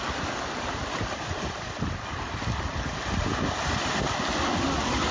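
Sea waves surging and breaking against shoreline rocks, with wind buffeting the microphone; the surf grows louder about halfway through.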